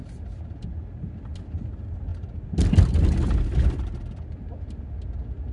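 Minivan driving slowly on a dirt forest road, heard inside the cab: a steady low rumble of engine and tyres with faint scattered ticks. About two and a half seconds in there is a louder, rougher burst of road noise lasting about a second.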